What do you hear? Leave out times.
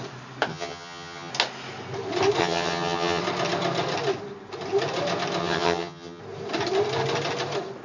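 Household electric sewing machine stitching in three short runs, the motor speeding up and slowing down in each, with scattered clicks around them.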